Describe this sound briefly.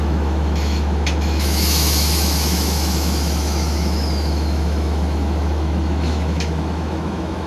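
LIRR commuter train of C3 bilevel coaches, hauled by a DE30AC diesel locomotive, standing at the platform with a steady low diesel hum.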